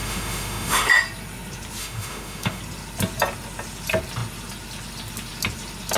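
Oil sizzling gently in a frying pan, with scattered light clinks and taps of kitchen utensils, the loudest clink about a second in.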